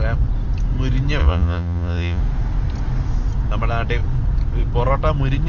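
Steady low rumble of road and engine noise inside a moving Mahindra car's cabin.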